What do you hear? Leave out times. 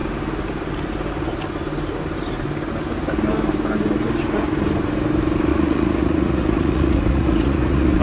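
Bus engine heard from inside the cabin, running under load as the bus drives through a river ford.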